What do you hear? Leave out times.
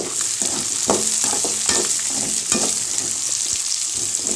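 Cubed bottle gourd sizzling in hot oil with shallots, with a steady hiss, while a perforated metal spatula stirs it and repeatedly scrapes and taps against the wok.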